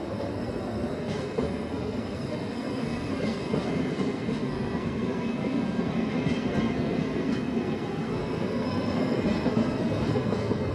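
WESTbahn Stadler KISS double-deck electric multiple unit rolling past alongside the platform: a steady rumble of wheels on rail with a high whine and scattered clicks, getting slightly louder toward the end.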